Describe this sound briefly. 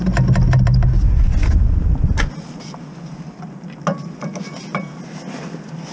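Hand tools and bolts clinking and scraping against metal on a car's gearbox and engine mounts, as scattered light clicks and knocks.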